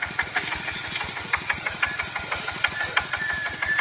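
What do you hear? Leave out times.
Kubota two-wheel walking tractor's single-cylinder diesel engine running steadily under load as it drives its steel cage wheels through soil, a fast, even chugging knock.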